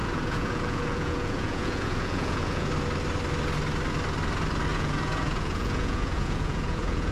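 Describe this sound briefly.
Road traffic: a steady low rumble of vehicle engines running.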